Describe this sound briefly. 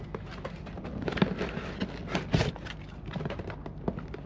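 A cardboard box being unpacked by hand: flaps pulled open and packing cardboard crackling and rustling, with irregular knocks.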